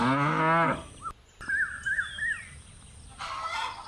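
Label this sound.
cow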